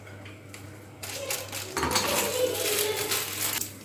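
Cashew nuts going into hot ghee in a frying pan: a clatter of nuts and sizzling that starts about a second in, grows louder about two seconds in and eases near the end.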